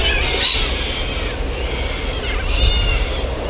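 Birds calling faintly: a few short chirps and, about two and a half seconds in, a call of several stacked tones, over a low rumble.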